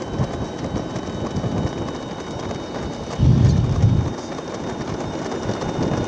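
Outdoor race ambience picked up by the moving camera's microphone: a steady rushing noise, with a louder low rumble about three and a half seconds in that lasts under a second.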